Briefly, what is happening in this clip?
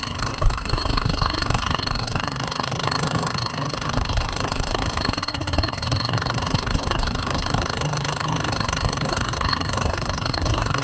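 Tractor-mounted post driver hammering wooden fence posts into the ground, with rapid repeated blows over the tractor's steadily running diesel engine.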